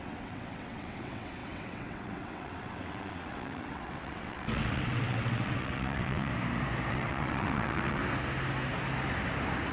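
Town street traffic: cars passing, heard as a steady roadway hum. About halfway through it jumps abruptly louder, with a close vehicle engine's low hum over the traffic noise.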